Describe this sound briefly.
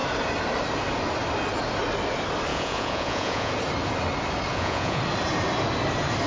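Double-stack intermodal freight cars rolling past at speed: a steady noise of steel wheels on rail, with clicks from the wheels and light, high wheel squeal coming and going.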